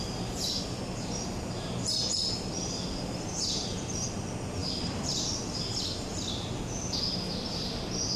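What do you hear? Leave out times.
Small birds chirping again and again in short, irregular calls, faint over a low steady hum and the soft background noise of a large open courtyard.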